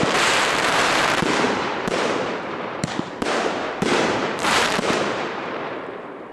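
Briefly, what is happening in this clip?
Fireworks going off in a dense, continuous barrage of bangs and crackling.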